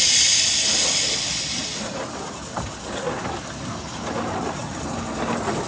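Narrow-gauge steam locomotive hissing loudly as it lets off steam. The hiss fades after about two seconds to a quieter background with a few faint knocks.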